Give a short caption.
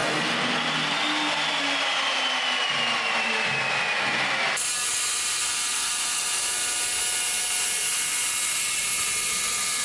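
Handheld electric jigsaw cutting through steel plate, running steadily.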